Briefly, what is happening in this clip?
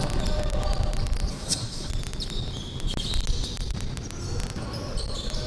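Live basketball on a hardwood court: the ball bouncing, sneakers squeaking and scattered shouts from players.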